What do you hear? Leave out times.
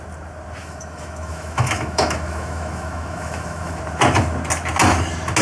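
Scattered sharp knocks and clacks from objects being handled at a wooden workbench, the first as a soldering iron is set down on a metal sheet.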